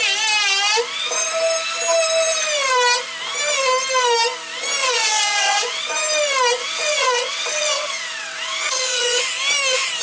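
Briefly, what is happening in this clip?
Handheld electric planer running at high speed over a hardwood slab. Its whine dips and climbs back again and again as the blades bite into the wood on each stroke.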